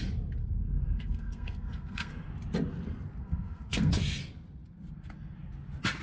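Pneumatic framing nailer driving nails into a wooden frame: a sharp shot right at the start and another about four seconds in, each followed by a brief hiss of air, with a few light knocks between.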